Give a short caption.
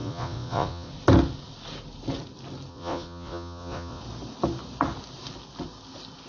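Spatula stirring and scraping vegetables and melting cream cheese around a frying pan: soft patter and scattered light clicks.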